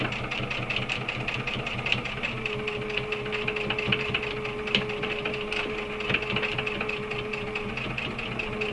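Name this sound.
sewing machine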